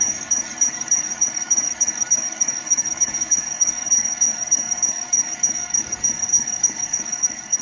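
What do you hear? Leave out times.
Line boring machine running, its rotating boring bar and cutting tool boring a steel pin hole in an excavator bracket.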